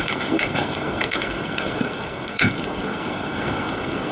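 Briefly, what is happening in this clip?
Coaxial cable's aluminium foil shield and fine wire braid crinkling and rustling as fingers peel and fold them back, in scattered short clicks and scratches.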